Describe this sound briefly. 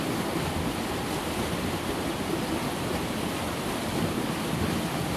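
River rapids rushing steadily over and between rocks, a dense, even roar of water.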